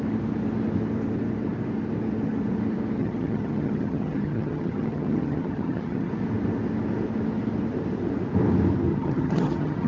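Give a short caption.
Steady road and engine noise inside a moving car's cabin at highway speed, with a low steady drone.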